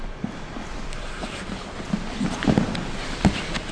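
Two grapplers' bodies and bare feet shifting and bumping on foam gym mats: scuffing with scattered soft thuds, the sharpest about three and a half seconds in.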